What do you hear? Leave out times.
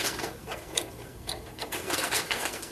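Irregular small clicks, taps and rustles of hands working metal parts into place on a motorcycle.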